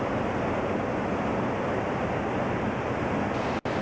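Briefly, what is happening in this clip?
Loud, steady rushing noise of sand pouring from an overhead conveyor onto a stockpile, over a low machinery hum.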